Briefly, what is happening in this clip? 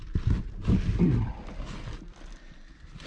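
A man shifting his body into position in a cramped attic: repeated knocks and scuffs of movement and handling.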